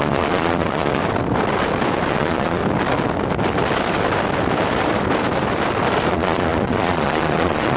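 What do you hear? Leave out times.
Wind and road noise from a car driving fast, a steady rushing hiss.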